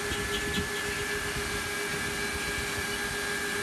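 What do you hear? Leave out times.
Tractor-drawn eight-row garlic machine running through the crop.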